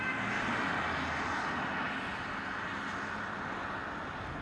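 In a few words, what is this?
siren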